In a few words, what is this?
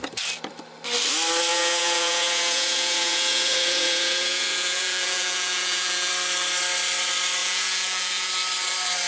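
jigsaw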